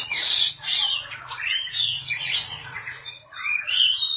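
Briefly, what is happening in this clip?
Caged oriental magpie-robin (kacer) singing a long, varied run of chirps, whistled phrases and harsh calls as it practises songs copied from master birds.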